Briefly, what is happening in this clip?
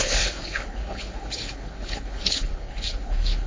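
Metal spoon scraping and scooping rice on a ceramic plate.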